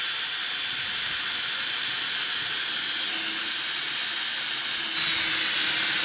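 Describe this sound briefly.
Cordless drill turning a step drill bit through a golf cart's dashboard panel.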